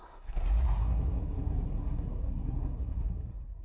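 Truck engine exhaust, recorded close from under the vehicle. It starts up suddenly about half a second in, runs loud and steady, and gradually quietens toward the end.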